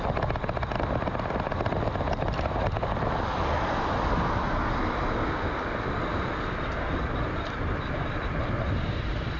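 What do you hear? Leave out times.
Steady wind buffeting and road rumble on the microphone of a handlebar-mounted GoPro Hero 8 on a moving bicycle.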